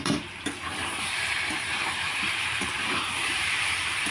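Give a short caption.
Chicken frying in hot oil with ground spices in a pan, sizzling steadily while it is stirred; this is the bhuna stage, where the chicken roasts in the masala.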